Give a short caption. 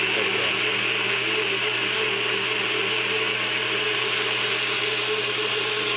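Nutribullet personal blender's motor running with its cup pressed down, chopping frozen fruit and spinach in water into a smoothie.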